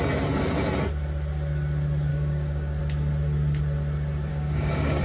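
Machinery running: a broad rushing noise that drops off about a second in to a steady low hum, with two faint clicks, and the rushing noise building again near the end.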